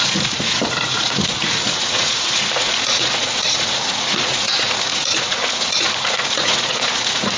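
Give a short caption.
Diced chicken and peanuts sizzling in hot oil in a nonstick frying pan while being stirred with a spatula, which scrapes and clicks against the pan.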